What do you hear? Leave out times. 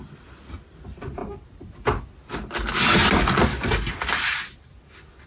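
Sliding paper trimmer cutting patterned paper into strips.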